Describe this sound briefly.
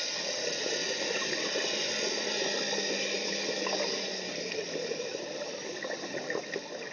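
Underwater ambience.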